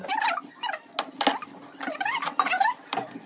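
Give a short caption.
Stone grinding on a sil-batta: the oblong stone muller rubbed and rolled over the flat grinding slab, crushing green chillies and garlic into a wet paste. It makes repeated short scraping strokes, each with a squeak that wavers in pitch.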